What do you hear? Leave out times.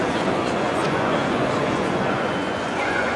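Steady hubbub of a crowd of people talking at once, with no single voice standing out.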